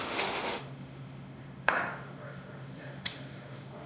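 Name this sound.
whipped cream can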